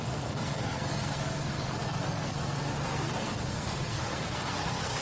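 Steady low rumble of a running motor under a constant hiss.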